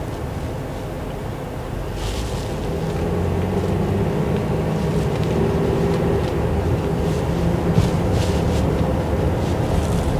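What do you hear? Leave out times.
Car engine and road noise heard from inside the cabin while driving.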